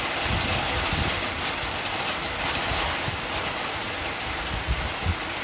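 Heavy rain pouring down hard and steady, a dense hiss of drops on the ground, with a few low thumps about half a second in and again near the end.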